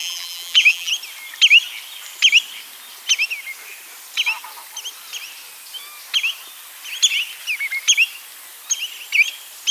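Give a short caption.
Spotted redshank calling over and over.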